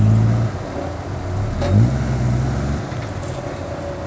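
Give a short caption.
Diesel Toyota LandCruiser engine revving in repeated bursts, the pitch rising each time, as the four-wheel drive pushes through a deep mud hole.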